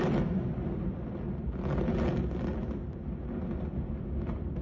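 Controlled demolition of the Supertech twin tower high-rises: the explosive charges going off, starting suddenly and running into a loud, continuous deep rumble as the towers collapse. The rumble swells again about two seconds in.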